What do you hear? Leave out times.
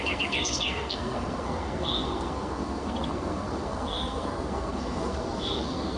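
Small songbirds singing in a forest.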